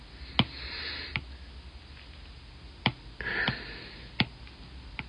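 About six faint, sharp taps of a stylus on a tablet's glass screen, spaced unevenly.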